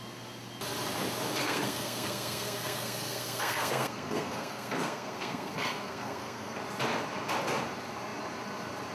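Kitchen work noise: a steady hum and a wash of background noise, broken by a series of sharp clatters and knocks as metal baking pans and cake tins are handled and set down. The loudest clatter comes about three and a half seconds in, with more over the next few seconds.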